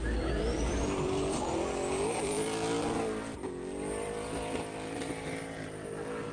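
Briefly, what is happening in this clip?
Drift cars sliding through a corner: engines revving up and down as the throttle is worked, with tyre squeal.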